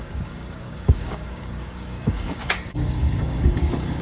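Low rumble of wind and handling noise on a phone microphone as it is carried bouncing on a backyard trampoline, with a few sharp thumps, one about a second in and two more past the halfway point.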